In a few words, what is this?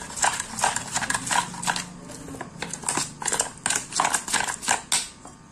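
spoon and bowl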